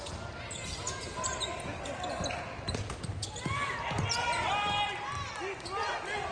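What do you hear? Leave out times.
Basketball game in a gymnasium: many voices of crowd and players overlapping, with a basketball bouncing on the hardwood court, all echoing in the large hall. Louder calls rise out of the chatter a few times.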